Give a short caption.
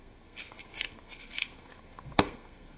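Sharp taps and clicks of wood and metal as a small wooden foot is tapped onto the plunger of a dial indicator mounted in a wooden gauge.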